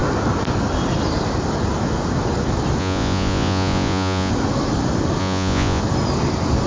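Steady low outdoor rumble, with one sharp click about half a second in and a fainter click about five and a half seconds in.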